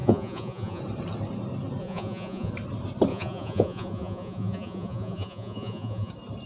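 A person eating: chewing with a few light clicks and smacks as a plastic spoon scoops food in a styrofoam box, over a steady low hum.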